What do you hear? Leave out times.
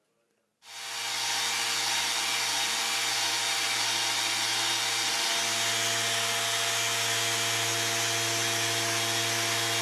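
Electric random orbital sander running steadily against wood, a constant whirr with a steady tone underneath.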